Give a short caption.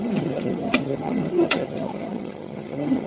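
Hikers passing on a rocky path.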